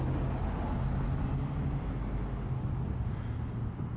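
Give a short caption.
Road traffic.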